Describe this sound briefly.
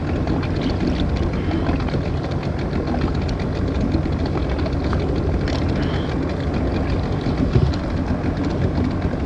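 Steady low rumble of a small outboard motor running at idle.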